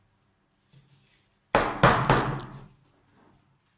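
A quick cluster of sharp knocks and rattles about two seconds in, lasting about a second: a black plastic pot filled with orchid bark knocked down on a wooden table, the bark chunks clattering.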